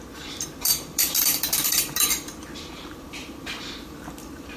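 A metal spoon clinking and scraping against the inside of a small glass bottle: a quick run of sharp clinks between about one and two and a half seconds in.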